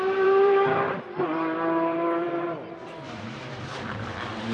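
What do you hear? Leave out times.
Rally car engines revving hard.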